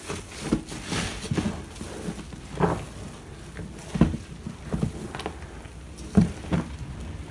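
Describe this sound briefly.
Foam kitchen sponge soaked in dish-soap lather being pressed and squeezed by hand: wet squelching and crackling of foam.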